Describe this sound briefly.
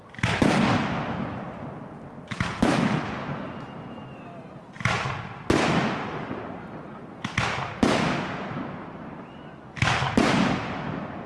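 Fireworks display.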